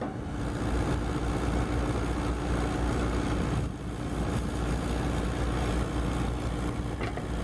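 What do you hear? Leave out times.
Four-cylinder diesel engine of a 1995 JCB 214S backhoe loader running steadily while the machine's outriggers and backhoe are worked and it moves off.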